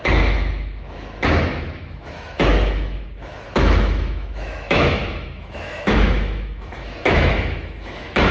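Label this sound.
jump landings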